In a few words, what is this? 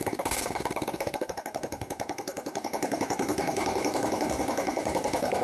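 motorcycle engine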